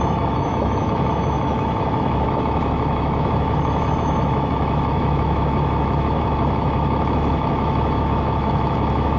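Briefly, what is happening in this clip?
Cabin sound of a Neoplan AN459 articulated bus from the back seat: its Caterpillar C9 ACERT inline-six diesel and drivetrain running steadily as a low drone, with a steady high whine above it.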